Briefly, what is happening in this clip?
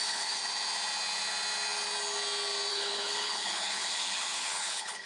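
Corded angle grinder cutting through sheet metal with its disc, a steady loud whine and grind with sparks flying.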